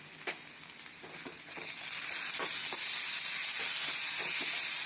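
Chopped onions, dried red chillies and ginger-garlic paste sizzling in oil in a kadai while a spatula stirs them, with scattered clicks of the spatula against the pan. The sizzle grows louder about one and a half to two and a half seconds in. This is the stage of frying the ginger-garlic paste until its raw smell is gone.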